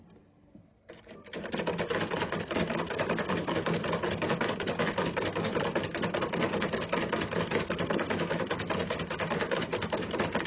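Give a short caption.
Exercise wheel spun by a running Richardson's ground squirrel, giving a loud, rapid, even clatter of ticks.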